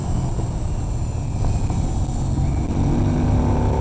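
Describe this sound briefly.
Racing motorcycle engine heard from an onboard camera, accelerating hard with its note climbing and dropping back at each of four quick upshifts.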